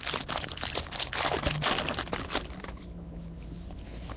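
Bowman Chrome trading cards being shuffled and slid against one another in the hands: a quick run of crinkly clicks and rustles that dies down after about three seconds.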